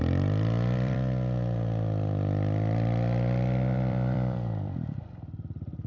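Small dirt bike's single-cylinder engine revved up hard and held high for about four seconds, the rear wheel spinning in place in the sand, then dropping back to a pulsing idle about five seconds in.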